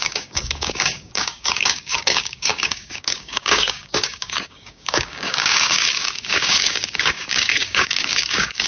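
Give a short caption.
Hands squishing and kneading thick slime.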